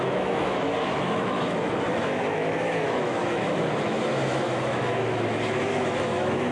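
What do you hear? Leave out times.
USRA Modified dirt-track race cars' V8 engines running as several cars lap the oval, their pitch rising and falling continuously as they go down the straights and through the turns.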